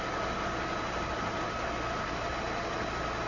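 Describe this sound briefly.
Fire engine's engine and water pump running steadily to feed the hose lines: a constant low drone with a steady high whine over it.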